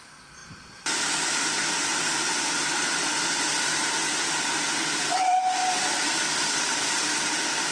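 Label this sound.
steam locomotive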